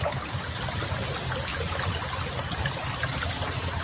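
Water in a small irrigation ditch running and trickling steadily, with a thin, steady high tone above it.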